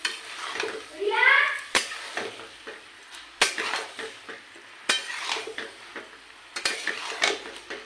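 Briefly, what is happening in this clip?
Metal spatula stirring flat beans frying in an aluminium kadai: repeated scrapes and clinks against the pan over a sizzle, some strokes squealing on the metal.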